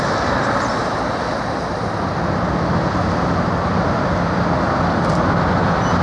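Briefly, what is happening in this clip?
Steady outdoor background rumble of distant machinery and traffic.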